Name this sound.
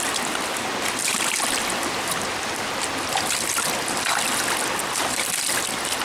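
splashing water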